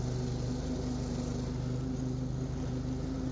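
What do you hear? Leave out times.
Briggs & Stratton Extended Life Series engine of an Exmark Quest zero-turn mower running steadily with the cutting blades engaged, mowing grass.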